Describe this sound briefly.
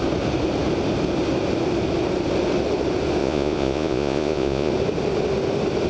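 Siemens-Halske Sh 14A seven-cylinder radial engine of a VL Viima II biplane running steadily in cruise flight, mixed with the rush of airflow over the wingtip-mounted microphone.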